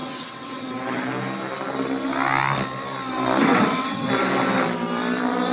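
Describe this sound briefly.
Align T-REX 700N nitro RC helicopter in aerobatic flight: its YS 120SR two-stroke glow engine running through a Hatori tuned pipe, together with the rotor blades.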